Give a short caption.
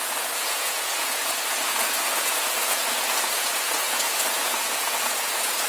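Heavy rain falling steadily, an even hiss of countless drops with no thunder.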